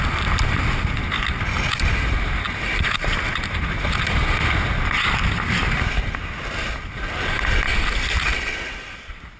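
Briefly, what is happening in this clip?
Rossignol S7 powder skis carving and scraping down firm snow on a gated race course, with a steady rush of wind over the body-mounted microphone.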